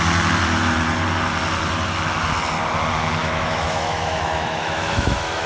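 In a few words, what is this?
paramotor engine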